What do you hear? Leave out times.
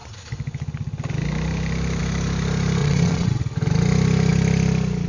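A motorcycle engine running close by.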